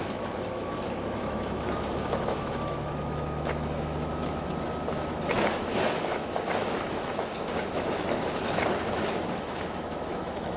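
Bus interior noise while driving: the engine runs steadily under road noise, with the body and windows giving off scattered rattles and knocks, a cluster of them about halfway through. A faint high whine runs under the drone for the first half.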